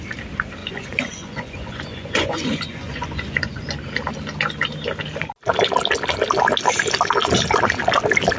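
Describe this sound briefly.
Mutton curry simmering in a pot, with faint bubbling and small pops.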